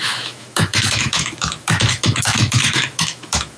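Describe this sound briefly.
Typing on a computer keyboard.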